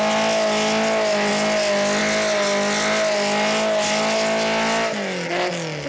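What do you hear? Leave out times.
A Volkswagen Beetle's engine held at high, steady revs during a burnout, rear tyres spinning.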